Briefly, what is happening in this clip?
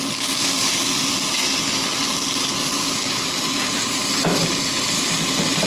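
Bagel halves sizzling in a hot skillet on a propane camp stove, a steady frying hiss. A few sharp knocks and clinks come from metal tongs against the pan as the halves are turned.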